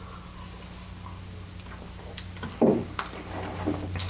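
A man taking a sip of beer from a glass, with a few faint mouth clicks. About three seconds in there is one dull knock as the glass is set down on the wooden table.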